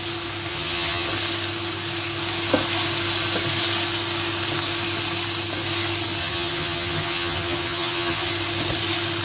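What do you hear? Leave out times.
Sliced ampalaya (bitter gourd) and garlic sizzling in oil in a nonstick frying pan as a spatula stirs them.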